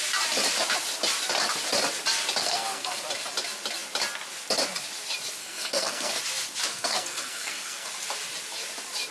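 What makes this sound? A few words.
wok frying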